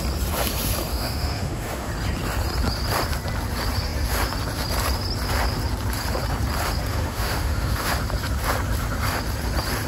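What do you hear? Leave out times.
Insects chirping steadily in a high, thin band, with soft, irregular footsteps through grass.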